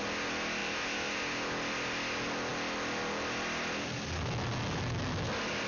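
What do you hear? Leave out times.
Construction machinery noise, deliberately blown out: a harsh, clipped machine drone at full volume.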